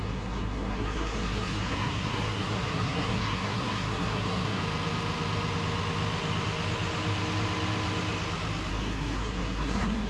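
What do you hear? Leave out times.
Komatsu PC210LC-11 excavator's diesel engine running steadily at idle.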